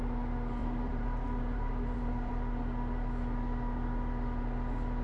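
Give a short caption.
The diesel engine of a 1984 Peterbilt 362 cabover running steadily at an even speed, with a strong low rumble and a steady hum, its fuel filters freshly replaced after a low fuel pressure problem.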